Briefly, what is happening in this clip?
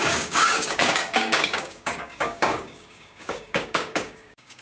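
Handsaw cutting wooden strips with rapid back-and-forth strokes, in two bouts.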